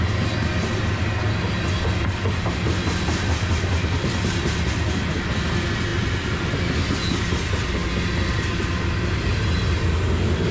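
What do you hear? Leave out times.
Freight train of covered grain hopper cars rolling past close by: a steady, continuous rumble of steel wheels on the rails.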